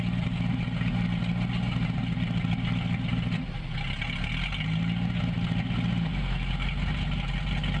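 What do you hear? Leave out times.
Car engines running at idle, loud and steady, with the revs rising a few times.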